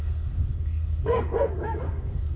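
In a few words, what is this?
dog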